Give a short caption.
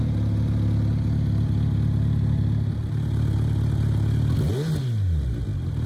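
Kawasaki Z900RS Cafe's inline-four engine running through an aftermarket Over Racing GP-Performance exhaust.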